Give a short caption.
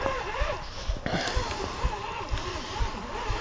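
An angler breathing hard while playing a hooked carp on his bottom rod, with frequent short low bumps of handling.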